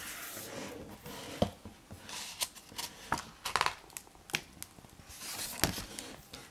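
A hardcover picture book being opened and its pages turned by hand: paper rustling and sliding, with several sharp taps and clicks from the stiff pages and cover.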